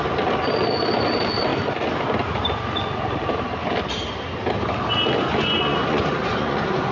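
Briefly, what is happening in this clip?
Loud, steady street din with a constant rumble of traffic.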